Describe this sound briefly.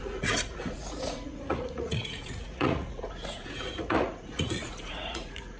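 A metal fork clinking and scraping against a stainless steel bowl of noodles, a string of separate sharp clinks with short scrapes between them.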